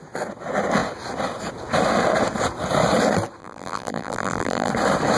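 Handling noise of a camera being set on a roll of shop towels: a sharp knock, then uneven bursts of rustling and scraping.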